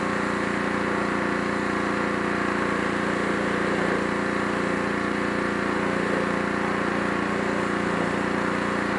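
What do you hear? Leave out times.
Gas-engine pressure washer running steadily, its engine drone under the hiss of the high-pressure spray hitting the deck boards.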